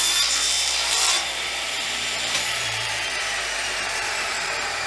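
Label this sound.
table saw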